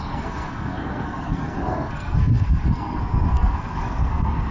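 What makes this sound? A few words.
handling noise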